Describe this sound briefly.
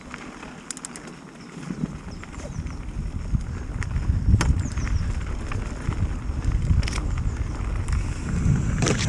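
Wind buffeting the microphone over the rumble of mountain-bike tyres on a dirt trail, with frequent sharp clicks and rattles from the bike over bumps.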